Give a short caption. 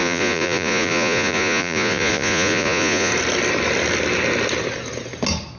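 Electric hand mixer running with its beaters whisking eggs and sugar in a stainless steel bowl, beating air into the mixture.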